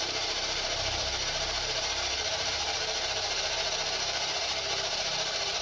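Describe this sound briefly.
Steady, even static hiss with no distinct sounds in it, as from a boosted recording or radio static while listening for an answer.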